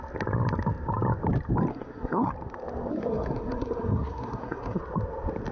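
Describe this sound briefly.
Muffled underwater sound heard through a camera's waterproof housing: irregular sloshing and gurgling surges of water with scattered clicks and knocks.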